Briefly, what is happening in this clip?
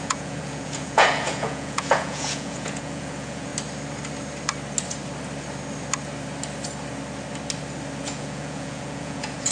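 Scattered metal clinks and knocks as the lower half of a split-frame clamshell pipe machine is handled and fitted onto a pipe.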